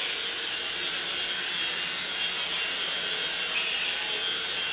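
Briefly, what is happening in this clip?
A toy radio-controlled helicopter's small electric motor and rotors whir steadily at a high pitch.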